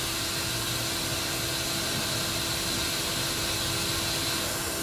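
Haas CNC vertical mill running, its end mill machining an aluminium block: a steady machine noise with a high whine that fades away near the end.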